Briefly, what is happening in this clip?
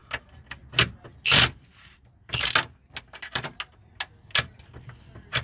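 Hand ratchet on a long socket extension working a subframe bolt: scattered metal clicks and clinks.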